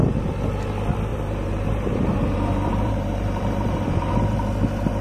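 Diesel engines of a JCB backhoe loader and an HMT tractor running steadily at low revs, with a brief clatter at the very start.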